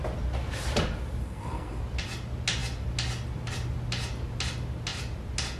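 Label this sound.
cue chalk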